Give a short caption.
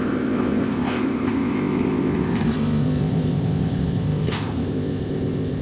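Case 580 Super M backhoe loader's diesel engine running steadily, its note swelling and easing as the hydraulics take load, with occasional sharp knocks from the bucket working in the soil beside the concrete culvert pipes.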